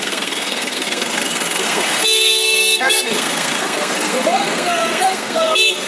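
Street crowd commotion with indistinct voices around a police jeep, broken by a vehicle horn honking for under a second about one and a half seconds in, a short toot just after, and another short toot near the end.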